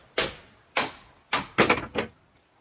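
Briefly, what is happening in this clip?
Repeated sharp knocks of hand work, each a short strike with a brief ring.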